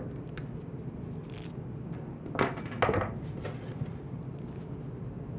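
Scattered light clicks and clinks of diagonal cutters and the plastic starter handle being worked and handled on a workbench, a few short sharp ones, the clearest about three seconds in, over a low room hum.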